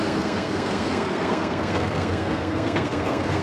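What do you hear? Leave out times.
Liebherr 954 long-front demolition excavator at work: its six-cylinder diesel runs steadily under load, with scattered cracking and knocking of concrete as the tool breaks into the building and rubble falls.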